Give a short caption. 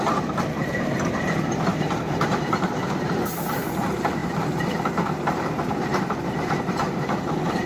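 Borewell drilling rig running steadily under load, its engine and turning drill string making a loud, continuous clattering rumble.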